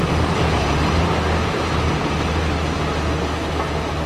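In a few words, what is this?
diesel engine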